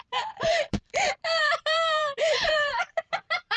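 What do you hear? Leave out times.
Girls laughing in high-pitched, choppy bursts, forced laughter while trying to keep a straight face.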